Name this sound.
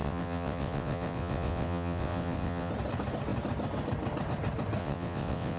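tractor engine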